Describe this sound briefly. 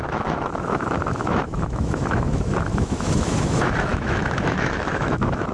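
Wind buffeting the microphone of a hand-held camera as the filmer skis downhill, gusting loud and uneven, with skis scraping on the snow.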